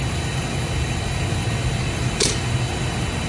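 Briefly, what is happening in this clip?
Gas-station fuel dispenser running steadily during refuelling, a low hum with a faint high whine.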